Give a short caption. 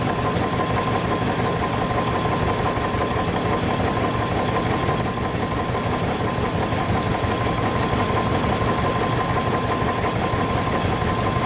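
Circular sawmill belt-driven by a steam engine, running free: the big blade spins without cutting, a steady whine over the continuous drone of the driving machinery.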